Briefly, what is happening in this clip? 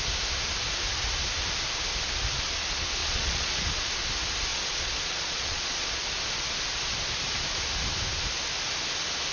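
Water pouring over a low dam spillway and rushing across rocks: a steady, dense hiss.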